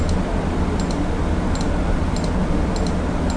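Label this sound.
computer mouse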